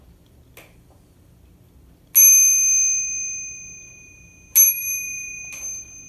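Handlebar bell on a child's three-wheel kick scooter, rung twice about two and a half seconds apart; each ring is a single ding that rings on and fades slowly.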